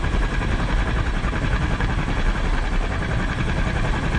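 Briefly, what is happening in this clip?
Military helicopter's rotor and turbine running loud and steady in a hover during a hoist rescue, a rapid blade chop under a constant engine whine, heard from the open cabin door.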